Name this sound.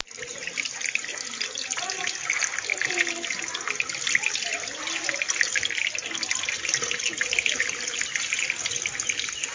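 water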